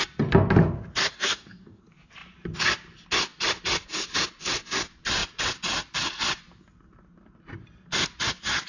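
Aerosol can of starting fluid sprayed in short hissing bursts into a carburetor float bowl, flushing out old two-stroke oil. The bursts come in quick runs of about four a second, with a pause near the middle and a last run of five or six bursts near the end.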